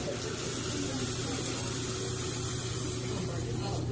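Steady hiss of a tall flambé flame and sizzling on a hibachi griddle, under a steady low hum.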